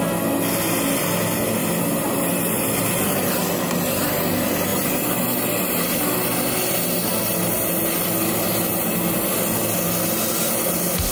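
Steady machine running noise, a low hum under a constant hiss, with a couple of knocks near the end.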